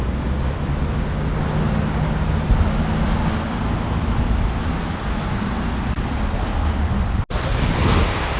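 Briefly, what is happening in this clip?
Motor vehicle engine running close by: a steady low drone with road noise.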